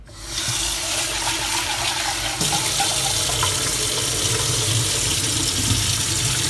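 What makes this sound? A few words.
tap water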